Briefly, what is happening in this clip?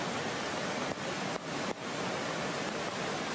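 Rushing water of a flooded river and waterfall: a loud, steady rush, swollen too high to cross.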